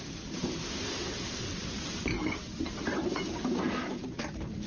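Plastic rubbish bags rustling and crinkling as trash is gathered and handled, with scattered clicks and clinks, over a faint steady low hum.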